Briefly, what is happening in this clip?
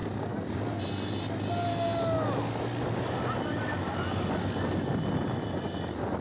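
Motorcycles running close by at low speed, heard from a moving motorcycle as a steady, loud rush of engine and road noise, with people shouting now and then.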